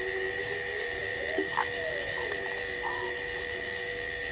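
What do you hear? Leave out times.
Night chorus of frogs and insects at a waterhole: a fast, continuous high chirping and steady trilling tones.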